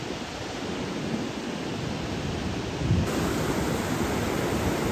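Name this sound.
ocean surf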